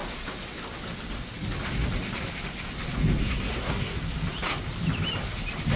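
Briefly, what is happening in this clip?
Rainy-day ambience.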